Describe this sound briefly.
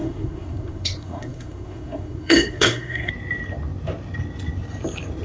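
Metal spoon clinking and scraping against a cereal bowl in short, scattered knocks, between bouts of crunchy chewing of dry cereal.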